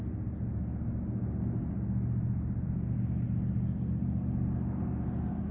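A car engine idling steadily, a low hum whose pitch does not change.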